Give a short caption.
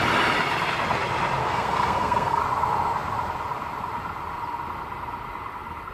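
Express passenger train passing over a level crossing, its wheels clattering on the rails.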